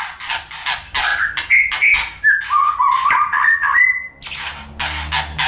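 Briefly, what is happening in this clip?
White-rumped shama singing.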